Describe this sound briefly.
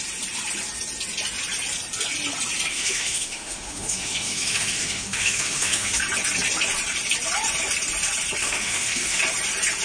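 Water pouring steadily from a PVC pipe into a plastic catfish-rearing drum.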